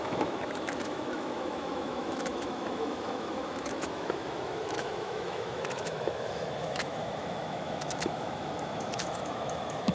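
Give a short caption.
River water rushing steadily, with scattered sharp taps and clicks over it and a faint steady high tone above.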